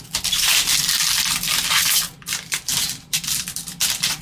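Foil trading-card pack being torn open and crinkled in gloved hands: a run of irregular crackling and ripping, loudest in the first couple of seconds.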